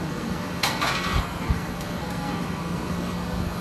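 Steady low machine hum over outdoor background noise, with a brief sharp noise about a second in and a couple of low bumps just after.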